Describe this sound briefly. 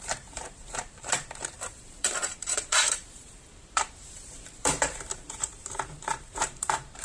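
Small screwdriver unscrewing the hard-drive screws from a laptop's plastic base: irregular light clicks and scrapes of metal on metal and plastic.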